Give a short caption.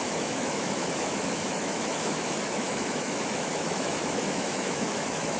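Fast, shallow mountain river rushing over rocks in white-water rapids, a loud, steady sound of water.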